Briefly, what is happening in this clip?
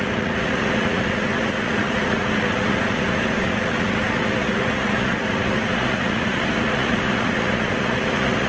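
Piston engine and propeller of a single-engine high-wing light aircraft running steadily in level flight, a constant drone heard from inside the cabin.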